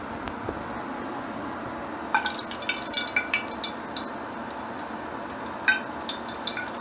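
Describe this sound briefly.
A metal spoon and a small frying pan knocking and clinking as hot oil is spooned out of the pan.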